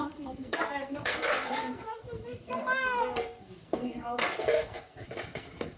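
Cutlery and dishes clinking repeatedly during a meal, with voices in the background.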